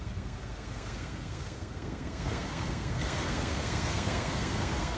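Ocean surge washing and breaking around a floating dock, with wind buffeting the microphone. About three seconds in, a bigger surge sweeps in and the rush of water grows louder and hissier.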